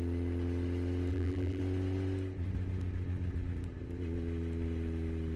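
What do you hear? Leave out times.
2009 Honda CBF1000's inline-four engine pulling along the road under way. Its note rises gently in pitch.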